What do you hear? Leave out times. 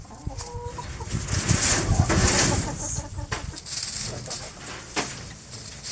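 A hen clucking while she pecks and rummages through dry rice straw.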